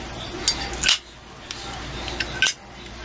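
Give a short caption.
Lid of a satin-chrome Zippo windproof lighter being snapped open and shut by hand.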